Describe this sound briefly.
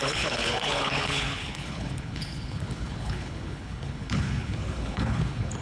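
Basketball bouncing on a hardwood gym floor as it is dribbled up the court, with repeated short thuds in a large hall, mixed with players' voices calling out.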